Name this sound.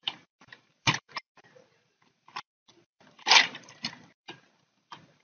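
computer keyboard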